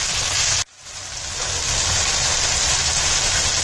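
Onions and tomato sizzling as they fry in oil in a nonstick pan, with a spatula stirring them at first. About a second in the sound cuts out abruptly, then fades back up to the same steady sizzle.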